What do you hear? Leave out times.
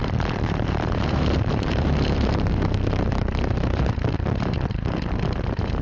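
Loud wind buffeting on a moving action camera's microphone, mixed with vehicle and road noise as it rides along the road.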